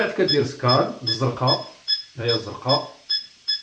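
Satellite receiver's signal-meter beep: a short high beep repeating evenly, about two and a half times a second. It sounds because the tuner is locked onto a transponder with good signal, and the beep grows stronger as the signal does.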